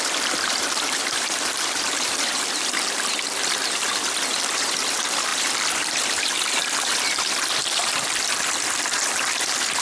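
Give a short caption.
Stream flowing steadily: a constant, even rush of water with fine trickling and splashing, mostly high and hissy with little low rumble.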